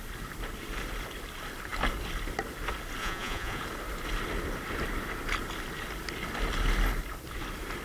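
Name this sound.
kayak paddling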